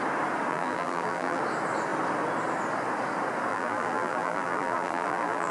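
Steady distant city traffic noise, even and unbroken, with a few faint high chirps about two seconds in and again near the end.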